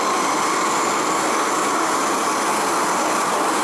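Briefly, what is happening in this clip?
MTR M-Train (Tsuen Wan line stock) pulling out of a station and accelerating hard into a tunnel, heard from inside the car.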